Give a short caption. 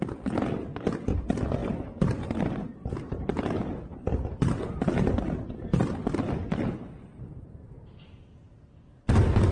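Fireworks display: a rapid, irregular string of booming bursts, many overlapping and echoing, that thins out and grows quieter.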